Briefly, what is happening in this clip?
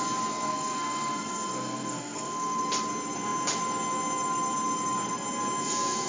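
Automatic car-wash machinery running as the hanging cloth strips of the mitter curtain swish over a soapy car: a steady high whine over a layer of noise.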